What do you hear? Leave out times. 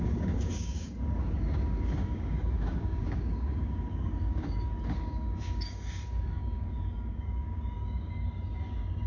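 Trinity Railway Express diesel locomotive and bilevel commuter cars rolling slowly into the station.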